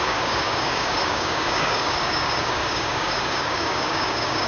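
Crickets chirping in a steady, high-pitched pulse of about four chirps a second over a constant hiss of night-time background noise.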